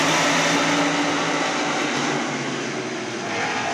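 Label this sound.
race car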